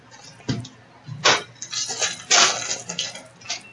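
Trading cards being handled: a few short taps and brushing swishes as a card is laid down on a pile and the next card is slid off the stack.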